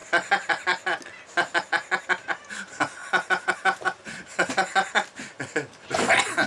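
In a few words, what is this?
laughter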